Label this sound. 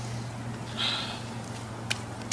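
ambience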